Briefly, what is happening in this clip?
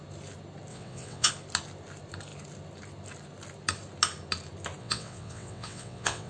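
Metal spoon stirring a thick semolina-and-yogurt batter in a glass bowl, with irregular clinks and taps of the spoon against the glass.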